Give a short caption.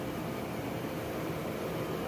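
Corn grinding mill running steadily while it turns corn into grits: a loud, even mechanical drone with a few faint steady hum tones.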